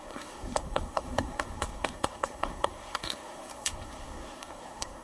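A knife blade being tapped down into a small stick of dry wood to split it for kindling: a quick run of about eleven sharp wooden knocks, about five a second, then a few lighter clicks and one more sharp knock near the end.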